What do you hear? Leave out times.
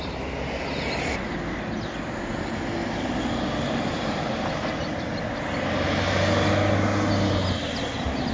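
Street traffic: cars driving past close by, a steady mix of engine hum and tyre noise.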